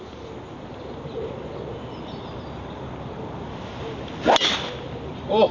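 A golf driver striking a teed ball: one sharp crack at impact, nearly four and a half seconds in.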